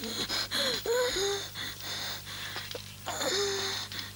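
A feverish young girl moaning and gasping in bed, about four short, strained vocal sounds with falling pitch; she is gravely ill with a high fever.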